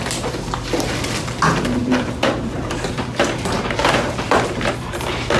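Blue disposable exam gloves being pulled and stretched onto the hands, giving a series of short rubbery snaps and rustles.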